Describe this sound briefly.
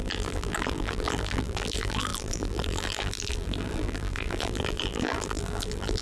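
Close-miked eating: biting and chewing barbecued chicken, with frequent sharp crunches and wet mouth clicks.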